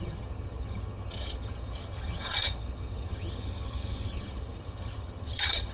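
Small stepper-motor robot arm moving: its geared stepper motors whine faintly, the pitch rising, holding and falling as each move speeds up and slows down. Two short, sharp clicks, the loudest sounds, come about three seconds apart, a little before the middle and near the end.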